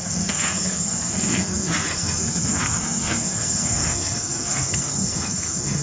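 Insects buzzing steadily in a high, unbroken band, with faint crunching about twice a second from chewing a graham cracker topped with a chunk of canned calamari.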